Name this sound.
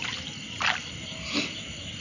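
paddle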